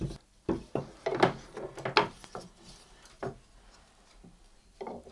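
A solid clay brick handled on a wooden workbench: a sharp knock right at the start, then several knocks and scrapes as the brick is turned and set down on the wood, dying away to quieter handling in the second half.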